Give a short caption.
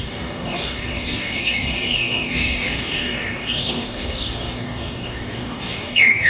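A songbird singing.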